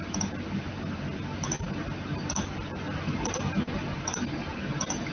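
Computer mouse clicking: six quick pairs of clicks, roughly one pair a second, faint over near silence.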